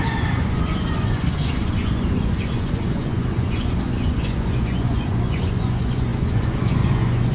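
Steady low background hum with scattered short, faint high chirps, like small birds calling.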